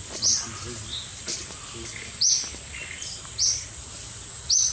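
A bird calling repeatedly: four loud, short, high chirps about a second apart, with fainter calls in between. A steady thin high-pitched hum runs underneath.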